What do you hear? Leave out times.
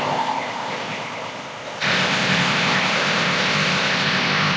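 Combine harvester running while it harvests soybeans: a steady engine and threshing drone with a constant low hum.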